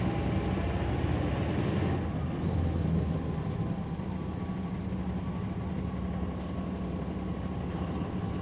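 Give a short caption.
A transit bus's Caterpillar C13 diesel engine running, heard from the back seats near the rear engine, a steady low hum. A hiss reaching high up swells in several times.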